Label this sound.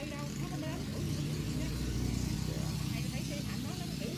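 vehicle engine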